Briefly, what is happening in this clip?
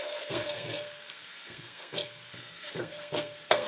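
Ground chili, garlic and shallot spice paste sizzling in hot oil in an aluminium wok.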